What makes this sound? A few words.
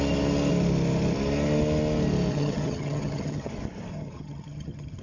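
engine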